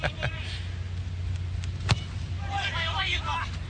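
A soccer ball is kicked for a corner, a single sharp thud about halfway through, over a steady low background hum. Faint voices call out just after the kick.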